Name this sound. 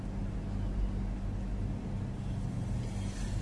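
metal scraping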